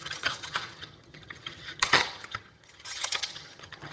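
Outer leaves being torn off a head of green cabbage by hand: crisp crackling and snapping of the stiff leaves, with one loud crack about two seconds in.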